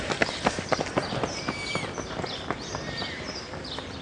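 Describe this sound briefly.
Running footsteps slapping on a paved path as runners pass, with birds chirping.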